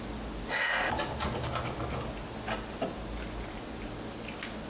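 A pizza cutter wheel scraping through a crisp sweet potato flatbread crust: one short, loud crunchy scrape about a second in, followed by scattered light clicks and taps.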